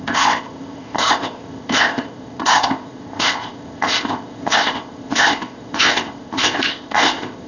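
Socket ratchet wrench working in short, even strokes, about three every two seconds, to undo the bolts holding the drum spider to a washing machine's stainless steel drum.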